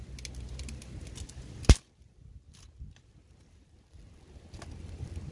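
Dry sticks being handled and snapped by hand: scattered small cracks and clicks, then one loud sharp snap about one and a half seconds in, and another crack near the end.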